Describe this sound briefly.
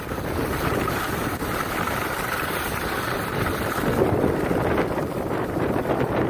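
Wind rushing over a phone's microphone as a skier moves fast downhill, mixed with the steady hiss and scrape of skis sliding on snow.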